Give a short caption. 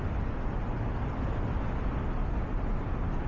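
Street traffic.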